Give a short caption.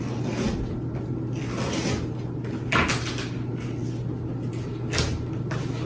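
Rustling and a couple of sharp knocks from a gift parcel being handled and opened, over a steady low hum.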